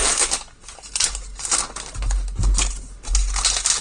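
Foil wrappers of trading-card packs crinkling and rustling in the hands in irregular handfuls.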